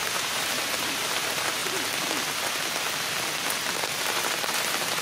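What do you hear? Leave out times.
Steady rain falling, an even hiss made of many small drop ticks.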